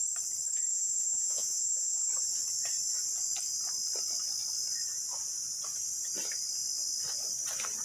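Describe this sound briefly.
Chorus of tropical forest insects.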